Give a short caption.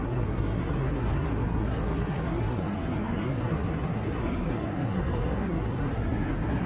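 Motorcycle riding at road speed: steady wind noise rushing over the microphone, with the low running of the Indian Roadmaster's Thunderstroke 116 V-twin underneath.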